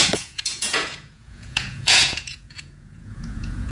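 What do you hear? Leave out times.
Metal snips cutting a small piece of thin copper sheet.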